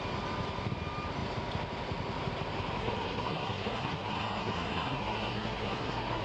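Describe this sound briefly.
Steady running noise of a diesel-hauled passenger train, heard from an open coach window: a continuous drone with several held tones over wheel and air noise.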